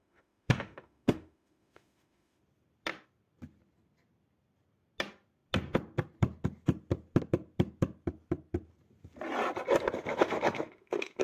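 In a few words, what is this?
tapping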